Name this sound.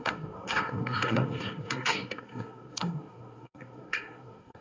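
clicks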